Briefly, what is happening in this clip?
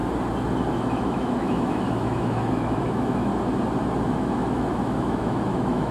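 A Class 142 Pacer diesel railbus at the platform.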